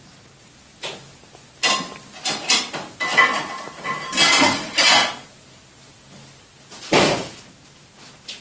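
A plastic pet carrier and its wire-grille door rattling and knocking as a cat brushes against them: a run of clatters for a few seconds, then a louder single knock about six and a half seconds in.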